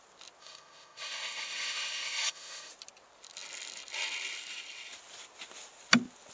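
Round chainsaw file rasping across the cutters of a ripping chain on a Stihl chainsaw bar, in two long strokes. A single sharp knock comes about six seconds in.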